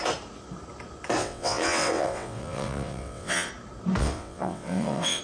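A series of light knocks and clinks, about seven in all, as small spice jars, lids and dishes are handled and set down on a wooden counter; a couple near the end ring briefly.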